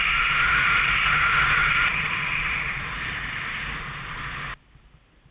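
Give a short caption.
Wind buffeting the microphone and skis hissing over a groomed piste while skiing downhill.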